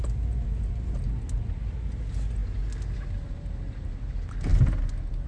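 Car in motion heard from inside the cabin: a steady low rumble of engine and road noise, with one dull thump a little before the end.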